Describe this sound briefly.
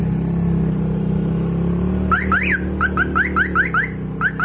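Motor scooter engine running steadily as it rides along.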